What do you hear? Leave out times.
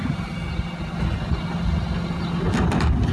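Refuse collection lorry's engine running with a steady low hum while it collects bins.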